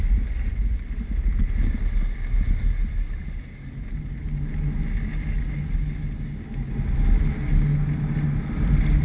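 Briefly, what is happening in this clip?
Wind rushing and buffeting on the microphone of a camera carried by a skier moving downhill, with the hiss of skis sliding over packed snow.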